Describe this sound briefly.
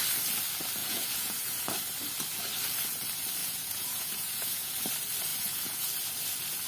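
Marinated crab pieces frying in hot oil in a kadai.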